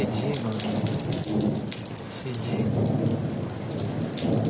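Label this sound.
thunder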